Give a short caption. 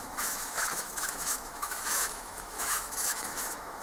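Hands rubbing and smoothing a crocheted fabric piece flat against a cloth tablecloth, a series of soft, irregular rustling strokes.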